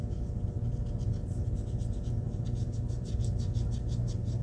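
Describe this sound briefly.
A pointed embossing tool scratching and rubbing over metal HVAC duct tape in quick, short strokes, pressing the foil around raised sign letters. The tool is used dry, without oil, so its tip drags across the tape.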